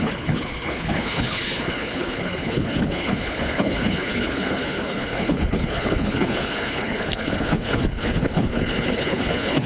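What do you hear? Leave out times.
Passenger train passing the platform at speed.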